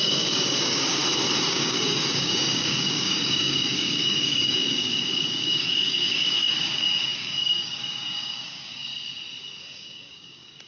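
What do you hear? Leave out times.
Twin Klimov RD-33 turbofans of a MiG-29 running with a steady high-pitched whine as the jet rolls along the runway.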